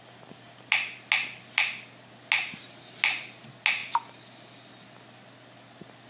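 Key clicks from a Bada touchscreen phone's on-screen keyboard as a word is typed and Search is tapped: six sharp clicks at uneven spacing over about three seconds, followed by a fainter one.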